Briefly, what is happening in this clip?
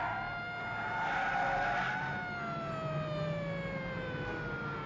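Police car siren wailing.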